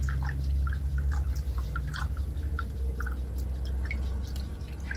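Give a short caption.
Old radiator coolant dripping from the opened drain plug into a plastic tub.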